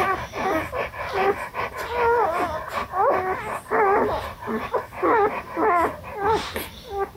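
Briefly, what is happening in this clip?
Newborn Central Asian Shepherd (Alabai) puppies squeaking and whimpering as they nurse: a steady string of short, high cries that bend up and down.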